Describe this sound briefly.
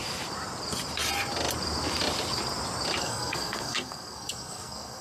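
A steady high-pitched chorus of insects, crickets among them, over a low even rush, with a few sharp clicks scattered through.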